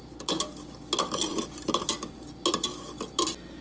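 A spoon stirring egg dye (water, food colouring and white vinegar) in a cup, clicking lightly against the cup's side in irregular taps.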